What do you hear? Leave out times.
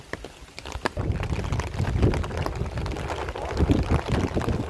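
Rain.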